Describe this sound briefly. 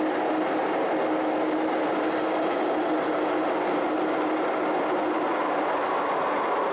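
MTR Island Line M-Train (Metro-Cammell electric multiple unit) running through a tunnel, heard from inside the car: a steady rumble of wheels on rail with the traction motors' whine.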